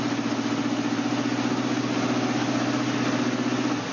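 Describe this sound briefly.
Piper PA-18 Super Cub's air-cooled flat-four engine during the pre-takeoff run-up, heard from inside the cabin. It runs steadily.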